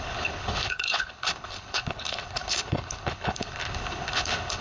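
Small machined metal parts clicking and clinking as they are handled and fitted together by hand: scattered light metallic taps, the loudest a little before three seconds in.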